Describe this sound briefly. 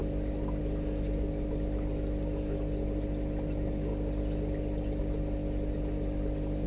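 Aquarium equipment running with a steady electric hum, with water trickling and bubbling over it.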